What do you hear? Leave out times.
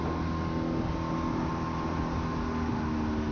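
The outboard motor of a small pontoon barbecue boat running steadily under way.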